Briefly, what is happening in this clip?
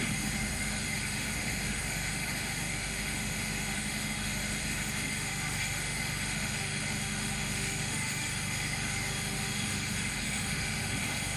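ScotRail Class 385 electric multiple unit standing at a platform, its onboard equipment humming steadily.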